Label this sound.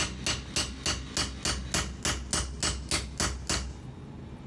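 hammer and chisel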